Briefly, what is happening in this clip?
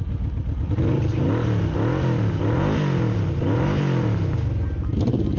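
Yamaha VMAX's 1200 cc V4 engine running and being revved up and down over and over.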